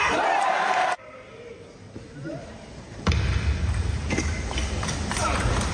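Table tennis ball knocking back and forth in a rally, over arena crowd noise with spectators shouting. The sound drops away abruptly about a second in and comes back just as suddenly about two seconds later.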